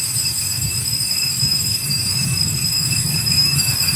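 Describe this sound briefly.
Altar bells ringing at the elevation of the chalice during the consecration: a steady, high, sustained ringing over a low rumble.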